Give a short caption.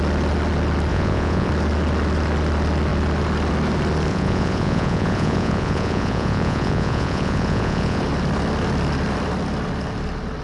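Propeller aircraft's piston engine heard from inside the cockpit, a loud, steady drone.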